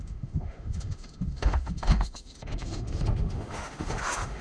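Keys jangling and a door being opened, over irregular bumps and rustling from a handheld camera on the move.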